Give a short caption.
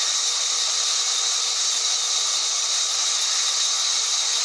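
Horizontal band sawmill blade cutting lengthwise through a mahogany log: a loud, steady, high-pitched hiss and whine.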